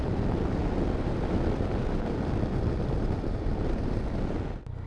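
Wind rushing over the camera microphone, over the engine and road noise of a Yamaha Tracer 900 GT three-cylinder motorcycle riding at speed. The sound cuts off abruptly near the end and gives way to a steadier, lower engine note.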